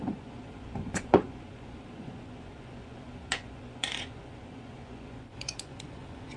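Scattered small clicks and knocks of glass jars and a plastic lid being handled on a wooden table, with a short scrape around the middle, then a quick cluster of light ticks as a small metal spoon touches the glass jar.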